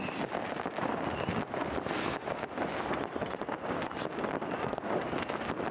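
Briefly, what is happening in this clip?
Dense, continuous crackling and banging of New Year's Eve fireworks, with rockets and firecrackers going off all around.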